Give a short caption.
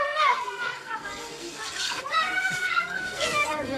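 Children's voices shouting and calling out as they play.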